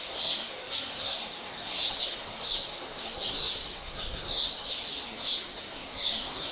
Paul-Lincke-Ufer, Berlin, Deutschland - Morning Birds at Landwehrkanal
Birds and a few humans in an early, summerly Berlin morning. An extended recording with different kinds of birds at different times, sparrows the loudest in the mid part.